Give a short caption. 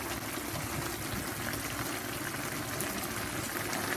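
Escabeche sauce simmering in a frying pan, a steady bubbling hiss.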